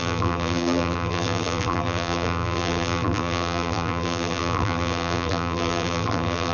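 Beswood 250 electric deli slicer running with a steady motor hum while its spinning blade cuts beef tomatoes, with light ticks recurring every second or so.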